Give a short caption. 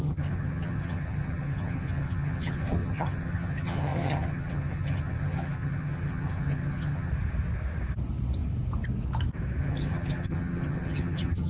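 Raccoons dabbling with their paws in the shallow water of a plastic kiddie pool, with small splashes, sloshes and taps, over a steady high-pitched trill of night insects.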